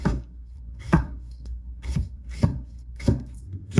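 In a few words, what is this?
knife chopping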